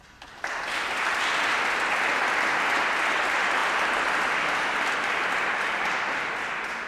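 Audience applauding: the clapping breaks out less than half a second in, holds steady and begins to die away near the end.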